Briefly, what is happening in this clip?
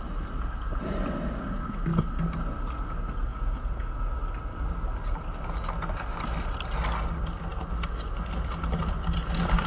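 Underwater sound picked up by a diver's camera on a deep wreck dive: a steady low rumble and hum, with swells of bubbling from the diver's exhaled breath.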